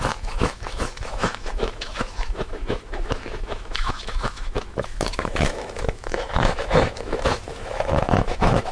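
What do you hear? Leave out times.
Close-miked biting and chewing of frozen basil-seed ice: a dense run of sharp cracks and crunches as the ice is bitten off and chewed.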